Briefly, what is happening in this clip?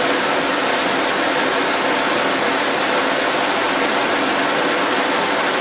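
Heavy rainfall: a steady, dense hiss of falling water.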